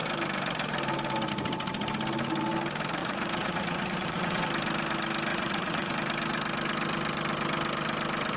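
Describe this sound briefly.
Ford 445 loader tractor's three-cylinder diesel engine running steadily.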